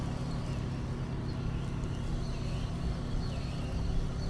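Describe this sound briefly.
John Deere 6R tractor's diesel engine running steadily under load, pulling a Grange strip-till cultivator whose discs and legs cut through the soil and stubble.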